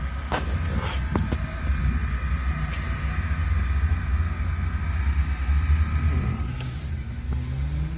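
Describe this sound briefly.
Car engines running with a heavy low rumble.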